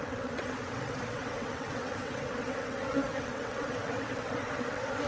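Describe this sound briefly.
Honeybee colony buzzing as a steady hum of many bees clustered and flying around an open container.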